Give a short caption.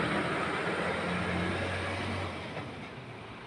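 Heavy vehicle passing close on a busy highway.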